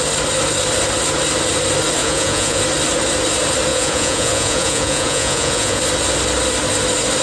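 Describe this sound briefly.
Probat Probatone P12 Series 2 12 kg drum coffee roaster running steadily mid-roast: a constant machine hum from the turning drum, fan and burner, with a faint regular pulsing low down.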